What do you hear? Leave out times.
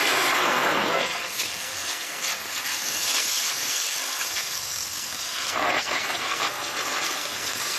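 Steel air-compressor tank being cut with a hand-held metal-cutting tool: a harsh, hissing cutting noise with whines that rise and fall as the cut loads and eases.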